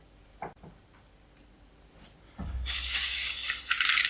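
Plastic bubble-wrap packaging crinkling and rustling as it is handled and cut open. A few faint light clicks come first, then a dense crackling rustle starts about two and a half seconds in.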